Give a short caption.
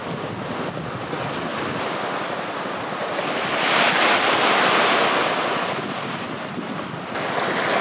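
Small waves breaking on a sandy shore.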